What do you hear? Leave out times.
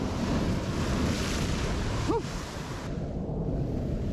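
Surf breaking and washing over a rocky shoreline, with strong wind buffeting the microphone.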